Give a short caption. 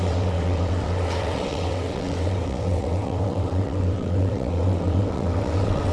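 Two Fendt 724 Vario tractors' six-cylinder diesel engines running steadily under ploughing load, a low drone that grows slowly louder as they come closer.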